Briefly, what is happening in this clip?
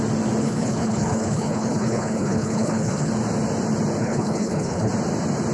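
Steady, unchanging hiss with a low hum underneath from a standing WAG-9 electric locomotive's auxiliary machinery running.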